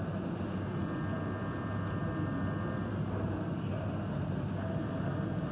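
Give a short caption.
CNC machining centre spindle driving a 16 mm four-flute carbide end mill through aluminium under flood coolant: a steady, loud cutting noise mixed with the hiss and splatter of coolant spray.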